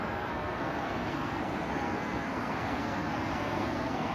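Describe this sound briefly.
Steady low hum inside a diesel multiple-unit train carriage.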